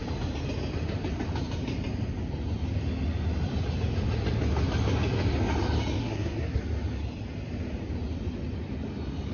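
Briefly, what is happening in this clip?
Double-stack intermodal well cars of a freight train rolling past at speed: a steady, loud rumble of steel wheels on the rail.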